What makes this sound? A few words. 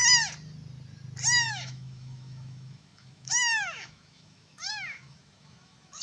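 kitten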